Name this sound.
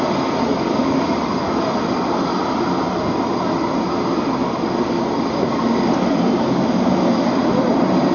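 turboprop aircraft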